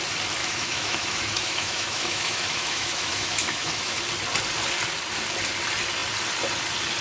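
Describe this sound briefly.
Chicken pieces sizzling steadily as they fry in a sauce in a pan, with a few sharp ticks now and then.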